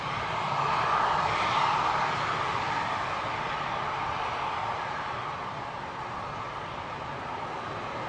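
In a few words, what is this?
jet engine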